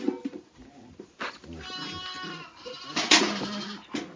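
Zwartbles lamb bleating: one drawn-out, steady call of about a second starting a little before halfway, then a louder, rougher bleat.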